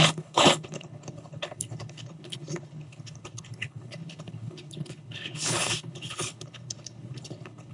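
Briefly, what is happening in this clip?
Close-up eating of spicy ramen with beef: chewing throughout.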